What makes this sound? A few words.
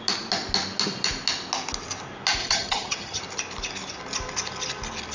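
spoon stirring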